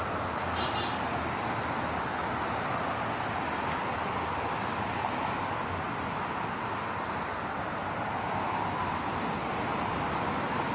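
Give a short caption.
Steady road traffic on a busy city boulevard: a continuous wash of passing cars and heavier vehicles, with tyre noise and a low engine rumble.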